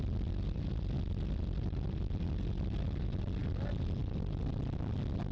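Several motorcycle engines idling and running at low speed in a group of riders pulling away: a loud, steady rumble, with one bike close by.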